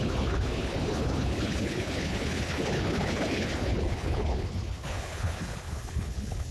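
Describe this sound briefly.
Pacific surf washing up the beach.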